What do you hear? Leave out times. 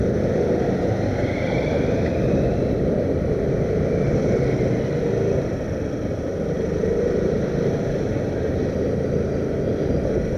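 Motorcycle engine running as it rides slowly, with a steady low rumble throughout.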